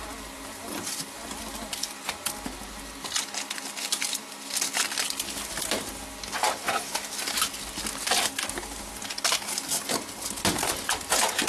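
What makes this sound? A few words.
footsteps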